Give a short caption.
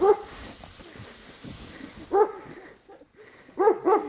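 A dog barking off and on in quick runs of two to four barks.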